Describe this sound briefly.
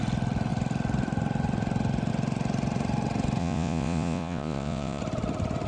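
Motorcycle engine running while riding along a road.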